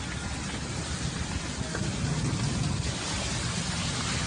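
Steady hiss with a low rumble, heard from inside a car moving slowly through hail slush in the wet, sounding much like rain. It cuts off suddenly near the end.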